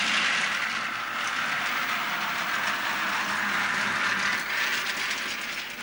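Wooden toy train cars rolling and rattling along a wooden track as a child pushes a long train by hand, a steady clattering.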